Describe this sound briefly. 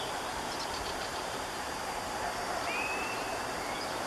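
Steady outdoor background noise with a faint, steady high whine, and scattered short bird chirps and twitters.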